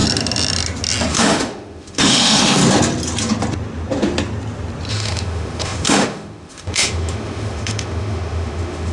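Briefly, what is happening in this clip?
Metalwork on a sheet-metal can stove: metal chain and parts clinking, with several loud bursts of a power tool.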